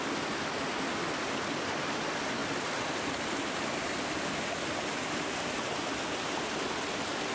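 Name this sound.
stream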